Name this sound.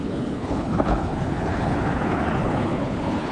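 ocean waves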